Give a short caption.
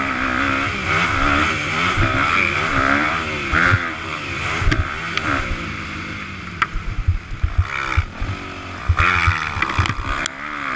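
Motocross bike's engine heard from a camera mounted on the bike, revving up and down over and over as the rider works the throttle and gears around a dirt track. An uneven low rumble and frequent short knocks and rattles run under it.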